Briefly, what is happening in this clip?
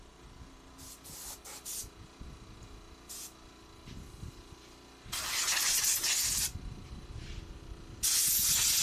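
Compressed air from an air-compressor blow gun hissing in bursts as it blows dust off an automotive horn relay: a few short puffs.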